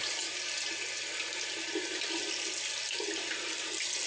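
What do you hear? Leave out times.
Bathroom sink tap running, water splashing into the basin as a face is rinsed.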